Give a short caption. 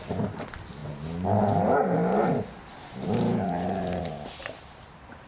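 Airedale Terrier puppies growling in play.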